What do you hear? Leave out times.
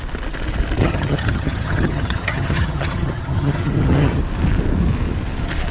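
Wind buffeting the microphone on a fast mountain-bike descent, a heavy, uneven rumble, mixed with the rolling noise of the tyres on dirt and rock. Scattered short clicks and rattles come from the 2021 Santa Cruz 5010 bike on the rough trail.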